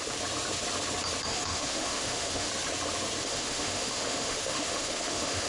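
Pans cooking on the stove, fideo simmering in its broth beside ground beef with onion: a steady bubbling, sizzling hiss. Three quick sharp clicks about one and a half seconds in.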